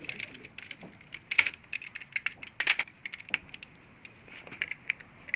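Small metal hand tool clicking and scraping on the screws and aluminium guide rails of a paper feeder as they are adjusted: a run of irregular light clicks, with two louder knocks about one and a half and three seconds in.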